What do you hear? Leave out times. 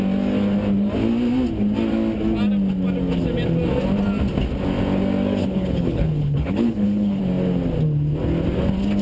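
Rally car engine heard from inside the cabin, its pitch climbing through the gears and dropping sharply on lifts and downshifts, over and over through the bends.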